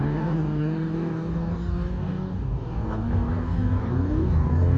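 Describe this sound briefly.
Race car engine in an autocross heat on a dirt track, revving hard, its note climbing under acceleration and dropping back at gear changes and corners, over and over.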